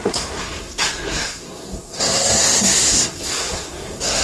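Permanent marker scratching across brown paper in two strokes of about a second each, a soft high hiss.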